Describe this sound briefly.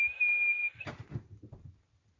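A person whistling to call the cats: a short rising note that runs into one long held note.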